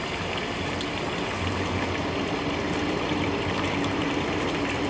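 Street ambience of water running into a stone fountain basin, with the hum of city trams moving past. A steady low hum grows louder about a second in.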